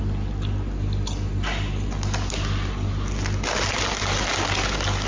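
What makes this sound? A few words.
chips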